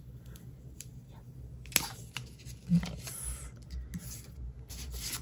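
Soft rustling of a clear plastic zip envelope as fingers rub a vinyl decal down onto it, with a sharp tap about one and a half seconds in and another near the end.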